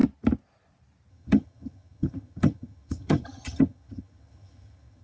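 Sticky slime smacking and popping between hands: about seven sharp, irregular smacks over the first four seconds, then they stop.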